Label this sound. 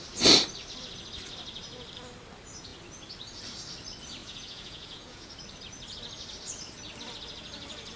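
bird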